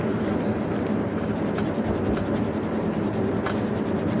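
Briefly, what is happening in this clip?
An orange colouring stick rubbing back and forth on paper as an area is shaded in, a steady rustle of quick strokes.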